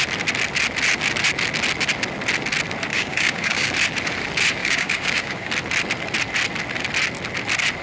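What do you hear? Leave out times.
Wind buffeting a bike-mounted camera's microphone while cycling along a road, with a steady rush of wind and road noise.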